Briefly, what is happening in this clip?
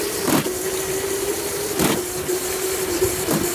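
Kids' electric ride-on driving at speed.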